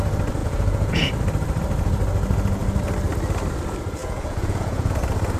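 Motorcycle engine running steadily at low speed on a rough dirt forest track, heard from the bike. A short high chirp sounds about half a second in.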